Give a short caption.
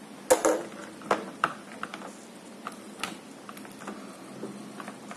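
Light clicks and taps of hard plastic and glass as the clear plastic alignment tray and the tempered-glass screen protector are handled and set in place.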